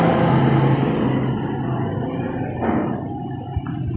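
Felt-tip marker writing on a whiteboard: faint rubbing strokes, with a few small clicks near the end.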